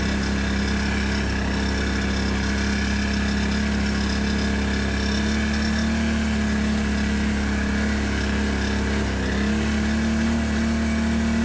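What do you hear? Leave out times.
ATV engine running steadily under way.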